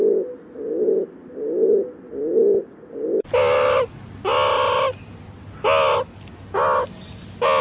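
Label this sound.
pigeon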